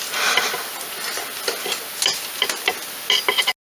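A handful of faint, sharp metallic ticks and taps from the ATV's rear axle sprocket and drive chain being worked with a mallet, mostly in the second half, after the heavy hammer blows have stopped. The sound cuts off abruptly shortly before the end.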